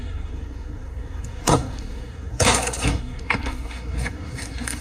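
Kitchen utensils clinking and tapping, such as a spoon against a pot. There is one sharp click about one and a half seconds in, a cluster of knocks about a second later, and then a few scattered lighter clicks.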